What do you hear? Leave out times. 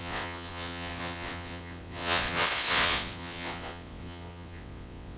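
Close-miked chewing of a bite of fried chicken sandwich.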